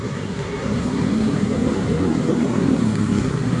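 A motor vehicle's engine in street traffic, its pitch rising as it accelerates and dropping off again about three seconds in.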